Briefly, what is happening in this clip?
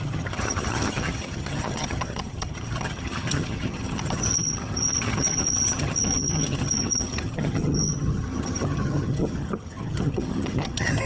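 Mountain bike riding over a rough dirt forest trail: a continuous tyre rumble with irregular clicks, knocks and rattles from the bike over bumps and roots.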